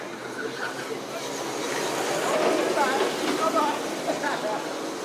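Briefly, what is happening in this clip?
Small electric drift kart driving and sliding on asphalt, with voices in the background.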